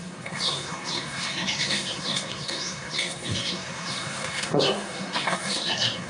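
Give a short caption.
Small birds chirping over and over in quick, short, high notes.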